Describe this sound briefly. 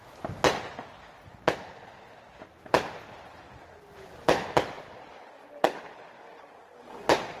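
Fireworks going off in the neighbourhood.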